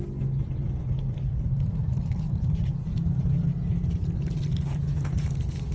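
Water running from a garden hose, splashing and pattering into a muddy soil trench, with more splashing in the second half. A steady low hum runs underneath.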